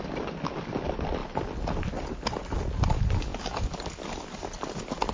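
Mule hooves clip-clopping at a walk on a dirt road, several animals' steps falling irregularly.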